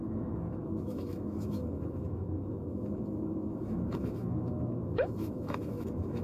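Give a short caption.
Car driving, heard from inside the cabin: a steady low rumble of tyres and engine on a narrow country road.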